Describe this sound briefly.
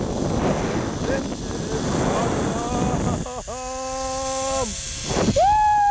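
Zip-line ride: wind buffeting the microphone and the trolley running along the cable.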